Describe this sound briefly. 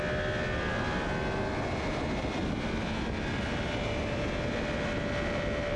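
Onboard sound of a Suter MMX 500 two-stroke V4 racing motorcycle at speed, heavily masked by wind rush.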